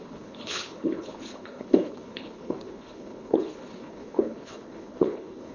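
Iced tea drunk through a straw in steady swallows: about seven gulps a little under a second apart, with a brief slurp about half a second in.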